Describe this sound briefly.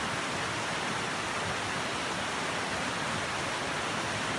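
Shallow rocky river rushing over boulders in white-water rapids, a steady, unbroken rush of water.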